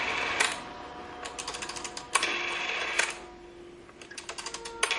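A rotary telephone being dialed: repeated bursts of quick, even mechanical clicks as the dial spins back, between louder single clacks, over a few faint held tones.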